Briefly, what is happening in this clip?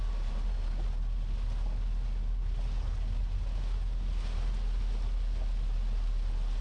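Steady in-cabin noise of a Peugeot 406 saloon driving through heavy rain: a low engine and road rumble under the hiss of rain on the roof and glass and the tyres on the wet road.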